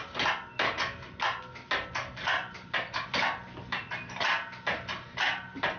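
Repeated hammer blows on metal: a steady run of sharp knocks about two a second, the louder ones about once a second, each with a brief metallic ring.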